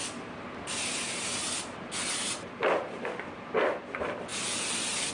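Aerosol cooking-oil spray hissing in three bursts of about a second each onto cubed sweet potatoes in a bowl. Between the second and third bursts the potato cubes knock around the bowl as it is tossed.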